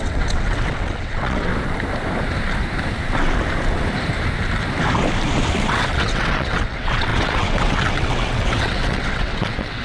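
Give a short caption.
Wind buffeting the microphone and mountain bike tyres rolling fast over a dirt forest trail, a steady loud rumble broken by frequent short rattles and knocks as the bike goes over roots and bumps.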